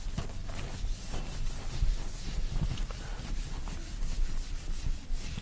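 Whiteboard being wiped clean with an eraser: a scratchy rubbing in many quick, irregular strokes as the marker writing comes off.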